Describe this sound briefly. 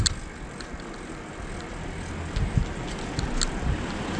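Riding noise of a bicycle picked up by an action camera mounted on it.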